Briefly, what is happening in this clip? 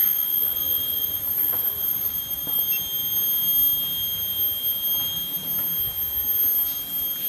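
Steady, unbroken high-pitched insect drone from the surrounding forest, with a faint murmur of distant voices underneath.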